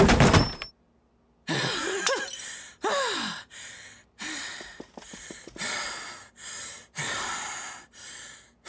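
A hammer pounding very fast in a rapid string of blows that stops suddenly about half a second in. After a short silence comes a run of heavy, breathy panting gasps with short falling groans.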